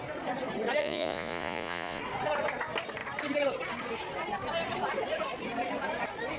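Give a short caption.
A crowd of young people chattering, many voices overlapping at once with no single speaker standing out.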